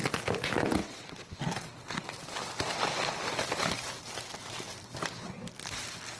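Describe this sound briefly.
Plastic wrap crinkling and tearing as a wrapped cardboard box is pulled open by hand.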